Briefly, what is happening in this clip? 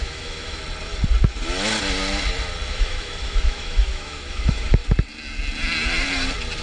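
KTM dirt bike engine revving hard as it is ridden along a rough woods trail. The revs climb and drop again and again with the throttle and gear changes, and sharp knocks and clatter come from the bike crossing the rough ground.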